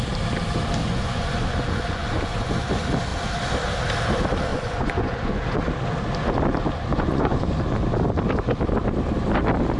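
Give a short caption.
Heavy wind noise buffeting the microphone at speed during a fast downhill descent: a steady, loud rush with a deep rumble underneath.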